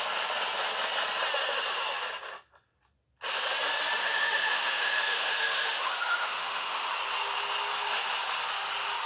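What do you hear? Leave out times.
Small handheld chainsaw cutting massaranduba hardwood planks. Its motor whine sags in pitch as the chain bites into the wood and climbs again as it frees.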